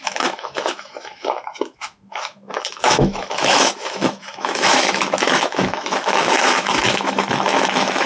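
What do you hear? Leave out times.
A plastic Priority Mail mailer bag crinkling and rustling as it is handled and dug into.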